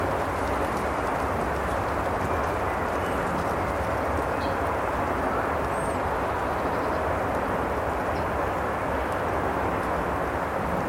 Morasko, forest path - shrivelled leaves
recorder pointed towards small forest, close to a bunch of dried leaves, lots of bird and insect activity in the forest due to very mild weather.